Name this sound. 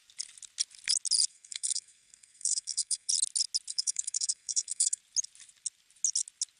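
tissue paper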